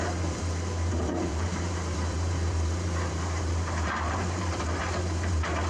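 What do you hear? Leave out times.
Komatsu PC210-10 hydraulic excavator's diesel engine running steadily with a deep hum, while its bucket digs through rocky soil, with irregular knocks and clatter of stones throughout.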